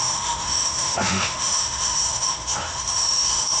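Corded electric ball grip massager running against a head, a steady high buzz with a rattle.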